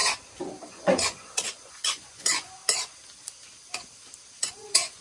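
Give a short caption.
A spoon scraping and stirring corned beef as it fries in a pan over a wood fire.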